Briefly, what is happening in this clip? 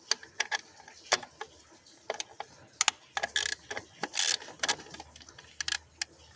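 Hand socket ratchet clicking in short, irregular runs, with small metal knocks, as the nuts holding down the vacuum box are undone.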